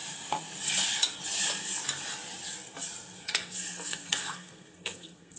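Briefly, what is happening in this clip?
Steel ladle stirring potatoes and masala gravy in a steel pressure-cooker pot, scraping and clinking against the sides over a hiss of sizzling.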